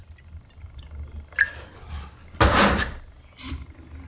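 Water poured from a plastic jug into a plastic measuring cup, trickling and dripping faintly. This is followed by a loud handling noise about two and a half seconds in, and a smaller one shortly after, as the containers are moved.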